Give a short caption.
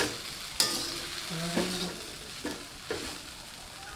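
Food stir-frying in a pan over a steady sizzle, a metal spatula repeatedly scraping and knocking against the pan.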